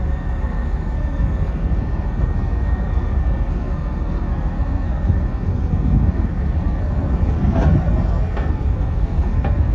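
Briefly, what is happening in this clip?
Cummins ISC diesel engine of a grapple truck running steadily to power the hydraulic grapple boom as it swings and lowers, with a steady high whine over the low engine rumble.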